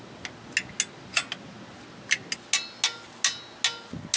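Tekton quarter-inch-drive click torque wrench ratcheting on the oil cooler mounting bolts: scattered sharp metallic clicks, some ringing briefly, coming faster in the second half as the bolts are gradually snugged down.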